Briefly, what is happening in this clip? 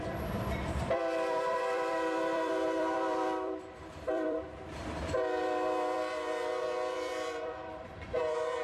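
CSX diesel locomotive's air horn sounding its grade-crossing signal.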